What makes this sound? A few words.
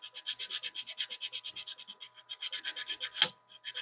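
sandpaper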